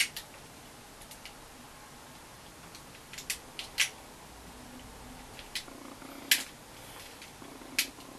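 Scattered sharp clicks and snaps of a collectible robot figure's parts being moved and fitted by hand, about ten in all with the loudest near the middle and near the end, over a faint steady room hum.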